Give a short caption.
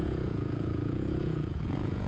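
ATV engine running hard at race pace. Its pitch steps up and down with throttle and gear changes.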